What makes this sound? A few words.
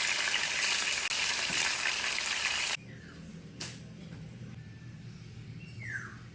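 frying food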